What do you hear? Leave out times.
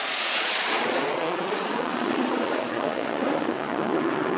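Blue Angels F/A-18 Hornet jets, twin GE F404 engines, on landing approach with gear down, passing low overhead one after another: a steady jet rumble with a high whine that swells and drops in pitch as each goes by.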